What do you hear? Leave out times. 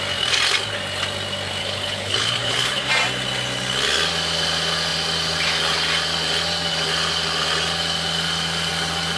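Engine of a horizontal directional drilling rig running steadily.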